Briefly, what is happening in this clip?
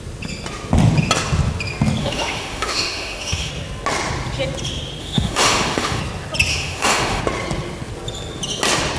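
A long badminton rally.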